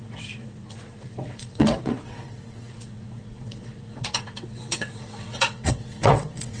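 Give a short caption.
Kitchen prep clatter: irregular knocks and clinks of utensils and dishes on a counter, a dozen or so.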